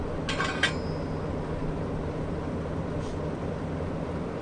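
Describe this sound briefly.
Diesel-electric locomotive NSU 52 idling steadily, its diesel engine giving a constant low hum.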